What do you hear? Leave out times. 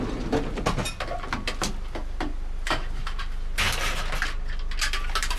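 Scrap metal being handled.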